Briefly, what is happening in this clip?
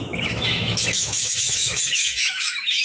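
A flock of budgerigars chattering and chirping, many birds calling at once in a busy, high-pitched warble.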